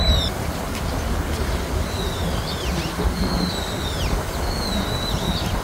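A bird whistling a few clear high notes, some held briefly and some sliding down in pitch, over a steady low outdoor rumble.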